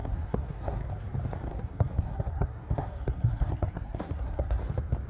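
Footsteps on a snow-covered wooden dock, a steady run of short knocks, over wind rumbling on the microphone.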